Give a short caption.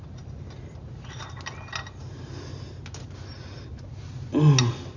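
Light metallic clicks, taps and rattles of a steel hydraulic pedal return bracket and its bolts being handled and fitted by hand, over a steady low hum.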